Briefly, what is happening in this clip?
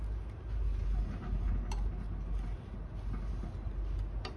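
Wooden chopsticks pushing a sheet of kitchen paper across an oily nonstick frying pan, with a soft wiping scrape and a few scattered light clicks of the chopsticks against the pan over a low steady hum.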